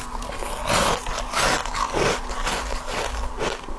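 Biting and chewing foam ice: an irregular run of short, crackling crunches with a few sharp cracks.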